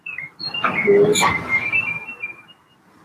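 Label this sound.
bird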